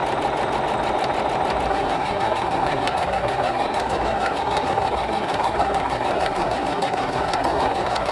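Singer electric sewing machine running steadily at speed, its needle stitching a straight seam through two layers of quilting fabric in a fast, even rhythm.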